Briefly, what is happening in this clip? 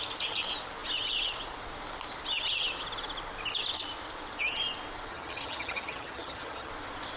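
Blue tits and great tits, adults with fledgling young, chirping without pause in dense, overlapping short high calls.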